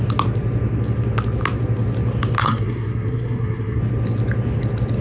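Small dog chewing a frozen raw chicken foot: three sharp crunches of teeth on the frozen bone, the last one doubled, over a steady low hum.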